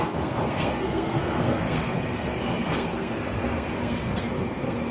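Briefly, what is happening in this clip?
London Underground tube train running into the platform and braking to a stop.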